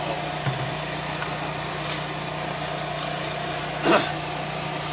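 Steady hum of an idling engine under a constant hiss. A few small clicks come through, and a louder sharp knock a little after three and a half seconds in.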